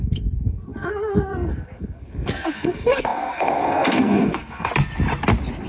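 Skateboard wheels rolling on a skatepark ramp, with several sharp clacks of the board, the loudest about half a second before the end.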